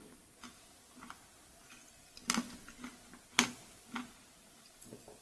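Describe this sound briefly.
Close-miked wet mouth clicks and lip smacks of someone eating a mouthful of perilla-leaf chocolate-chip ice cream, coming irregularly.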